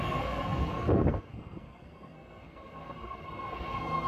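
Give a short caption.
BART Fleet of the Future subway train pulling in along the platform: a steady high-pitched whine over the low rumble of the train.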